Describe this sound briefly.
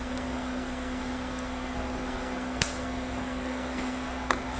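A few short metallic clicks of snap-ring pliers working a snap ring on an automatic transmission clutch drum.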